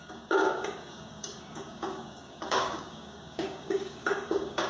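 Spatula knocking and scraping against the bottom of an electric grill pan while spreading sauce, a series of irregular sharp taps, the loudest about half a second in.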